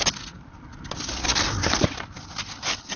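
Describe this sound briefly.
Large rolled paper posters being unrolled and smoothed flat by hand: stiff poster paper rustling and crackling in irregular spurts, with a few light taps.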